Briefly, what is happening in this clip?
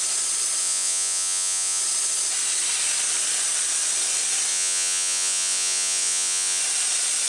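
Wood-Mizer LT15 band sawmill sawing a maple log lengthwise: the mill runs steadily under load while the band blade hisses through the wood.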